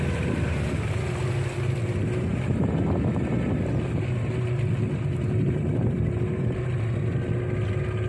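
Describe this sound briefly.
Longboat's motor running steadily under way.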